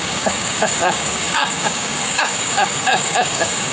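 A woman's voice sobbing and wailing in short, broken cries, about eight of them with wavering pitch, over a faint steady high-pitched whine.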